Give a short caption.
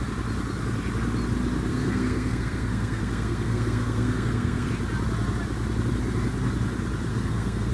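Wind buffeting the microphone in an open field: a steady low rumble.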